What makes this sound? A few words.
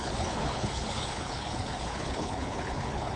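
crane engine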